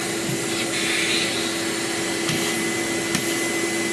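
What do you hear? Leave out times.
Vacuum cleaner switched on.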